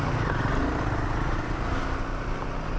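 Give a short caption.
Royal Enfield Himalayan 450's single-cylinder engine running on a rough trail, its pitch rising and falling as the throttle opens and closes.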